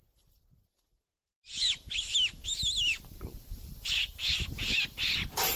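A run of high-pitched, wavering squeals: three in quick succession, then several more after a short pause, over a low rumble. A sharp burst of noise comes near the end.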